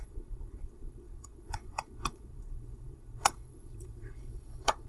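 Computer keyboard and mouse clicks: about seven short, sharp, scattered clicks, the loudest about three and a half seconds in, over a faint steady low hum.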